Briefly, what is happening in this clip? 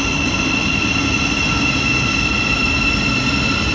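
Thameslink Class 700 electric multiple unit running along a station platform: a steady rumble of wheels on rail under a constant high whine.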